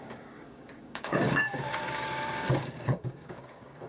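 Car windscreen-wiper motor turning a sprocket and bicycle chain. After a few clicks it runs for about a second and a half with a steady whine and chain clatter, ends in a sharp knock, and leaves a few chain clicks.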